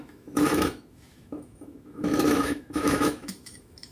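A steel knife blade drawn through a Surmene handheld two-wheel knife sharpener, grating on the sharpening wheels in short strokes: two quick ones at the start, then two more about two seconds in. A few faint clicks follow near the end.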